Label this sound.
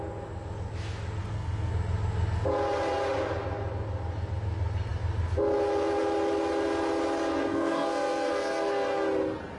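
train horn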